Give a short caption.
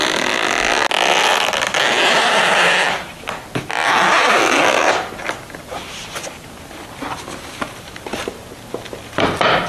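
Zipper on a padded tea-set travel case pulled open in two long strokes, after some handling clicks and rustles.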